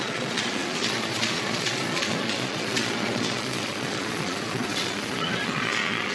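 Dark ride car rolling along its track, a steady rattling rumble with clacks about twice a second. A high squeal comes in near the end.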